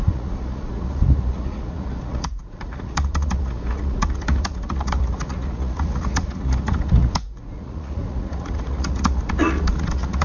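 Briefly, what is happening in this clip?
Fast typing on a computer keyboard: keystrokes clicking in quick runs, broken by several short pauses.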